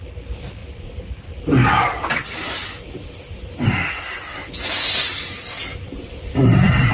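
A man breathing hard from the cold just after leaving an ice bath: four sharp, breathy exhales a second or two apart, the last the loudest.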